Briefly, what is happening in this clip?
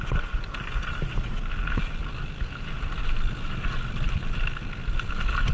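Full-suspension mountain bike riding down a dirt trail: tyres running over dirt and gravel with wind on the microphone, and scattered sharp clicks and knocks from the bike rattling over bumps.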